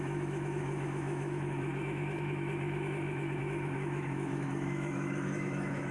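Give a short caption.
Two-stroke engine of a 2001 Yamaha GP WaveRunner running at a steady idle on its trailer, out of the water. It runs smoothly and, by the owner's ear, sounds all right.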